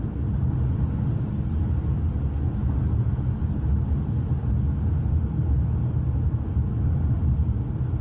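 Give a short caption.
Steady low road rumble of a car driving at speed, heard from inside the cabin: tyre and engine noise with no breaks or changes.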